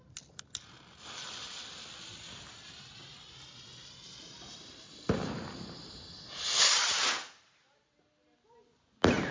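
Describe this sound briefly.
A firework rocket launch.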